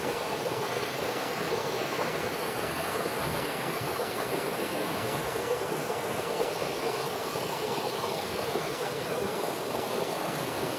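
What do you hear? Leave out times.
Shallow river water rushing over rocks in a small cascade, a steady, unbroken rush.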